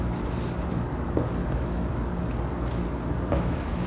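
Two light clicks about two seconds apart as small metal parts of a disassembled RC hydraulic valve are set down on paper over a wooden floor, with a steady low hum underneath.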